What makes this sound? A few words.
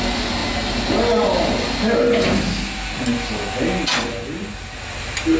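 steam locomotive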